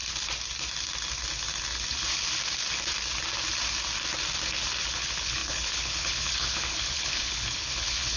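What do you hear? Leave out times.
Paneer cubes sizzling as they shallow-fry in hot oil in a nonstick frying pan.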